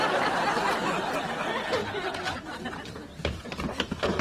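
Studio audience laughing, dying away over the first two or three seconds, followed by a few dull thumps near the end.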